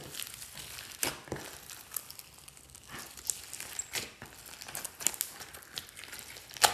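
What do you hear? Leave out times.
Hands squeezing and kneading fluffy slime mixed with foam beads and sequins.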